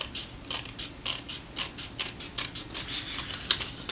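Scissors snipping through patterned paper in short, quick cuts, about four a second, trimming it along the edge of an envelope flap. One snip near the end is sharper than the rest.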